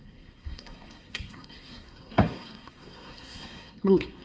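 Wooden spoon and fork working in a ceramic bowl of thick meatball soup: scattered soft knocks against the bowl and broth sloshing, with two brief mouth sounds at a falling pitch, about midway and near the end.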